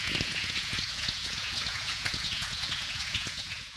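Audience applauding, a steady patter of many hands clapping that fades out at the end.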